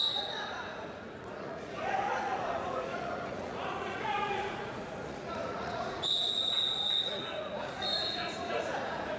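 Referee's whistle blown three times: a short blast at the start, then a longer blast and a short one about six to eight seconds in, over people's voices in a large hall.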